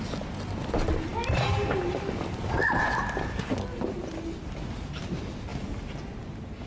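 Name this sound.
children playing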